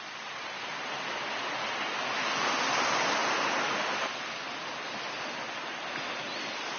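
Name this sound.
sea waves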